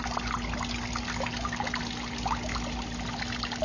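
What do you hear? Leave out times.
Water from a small garden wall fountain trickling and splashing into its basin, steady throughout, over a faint steady low hum.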